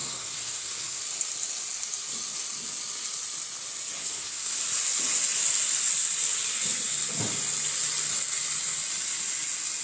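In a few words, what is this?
frying food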